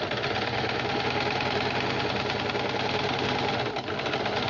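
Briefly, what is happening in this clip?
Electric sewing machine stitching a seam at a steady speed.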